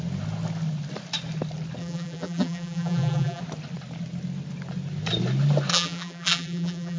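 Jeep Wrangler TJ engine running low as it crawls over wet rocks, revving up twice. Several sharp knocks and clatters come near the end.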